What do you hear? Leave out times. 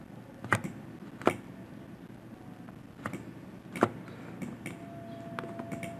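Scattered single clicks of a computer mouse and keyboard, about ten at uneven spacing, over a faint low room hum.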